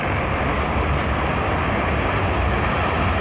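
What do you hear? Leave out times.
Street traffic with a tram coming along its rails toward the listener, the noise swelling slowly louder as it nears.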